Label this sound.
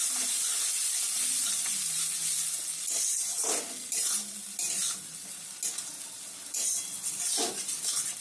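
frying pan stirring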